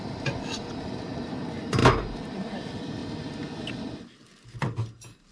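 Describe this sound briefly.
Propane camp stove burning under a pan with a steady hiss.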